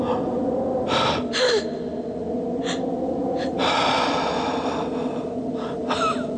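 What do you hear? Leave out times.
A person gasping and breathing hard in several sharp, ragged breaths, over a low steady drone.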